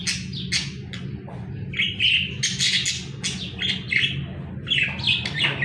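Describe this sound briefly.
Budgerigars chirping and chattering: many quick, high chirps and squawks in repeated clusters.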